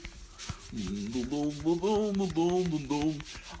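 Scratchy rubbing noise with scattered clicks, and about a second in a person's voice humming a run of short, level notes that stop shortly before the end.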